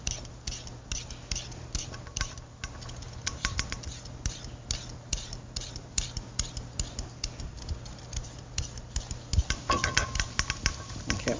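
Vegetable peeler scraping down a baby carrot in quick repeated strokes, a few a second, shaving ribbons into a stainless steel bowl.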